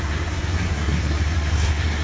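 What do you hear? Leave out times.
Amtrak stainless-steel passenger cars rolling past at speed.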